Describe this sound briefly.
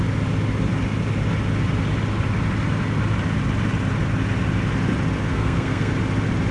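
Steady engine drone with a constant low hum, heard from inside a vehicle.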